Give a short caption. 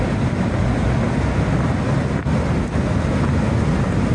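Steady rush of a large, fast whitewater river running close by.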